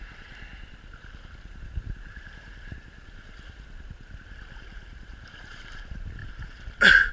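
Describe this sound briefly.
Floodwater flowing and sloshing close to a GoPro carried low over the water's surface.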